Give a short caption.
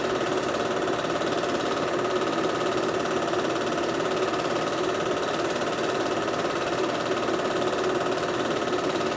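Home-movie film projector running steadily: a constant motor hum with a fast, even mechanical chatter from the film-advance mechanism, and a steady high tone throughout.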